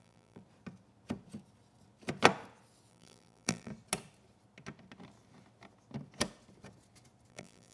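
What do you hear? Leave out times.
Handwork on a Yamaha EF3000iSE inverter generator's side maintenance cover as it is fitted over the spark plug opening and its screw is driven in with a screwdriver: scattered clicks and knocks of the cover and tool against the housing.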